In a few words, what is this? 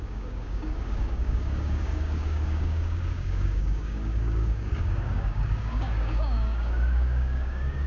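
car engine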